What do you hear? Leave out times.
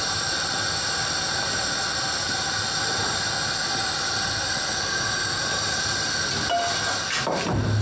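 Fish frying in hot oil.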